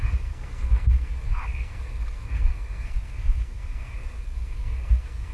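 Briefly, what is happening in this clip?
Wind buffeting the microphone of an action camera mounted on a kite control bar: a steady low rumble with irregular sharper thumps.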